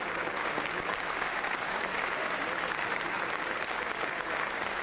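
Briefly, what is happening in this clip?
Audience applauding steadily after an orchestral piece.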